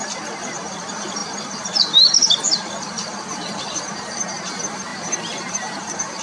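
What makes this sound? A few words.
meadow bunting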